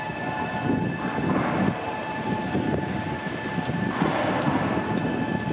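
Distant shipyard machinery running: a steady hum with a constant high whine, and swells of hissing about a second and a half and four seconds in.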